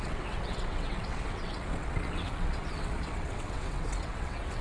walking on the small Road, Walking in the direction of the airport, Aircraft flying through, Traffic Sound
Binaural recordings, ( Proposal to turn up the volume )
Zoom H4n+ Soundman OKM II